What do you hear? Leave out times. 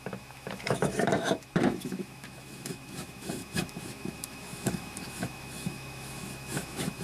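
Hands handling the plastic and metal suspension bogie parts of a 1/6-scale Sherman tank model: irregular clicks, light knocks, scrapes and rattles as wheels and arms are moved and set down, over a faint steady high tone.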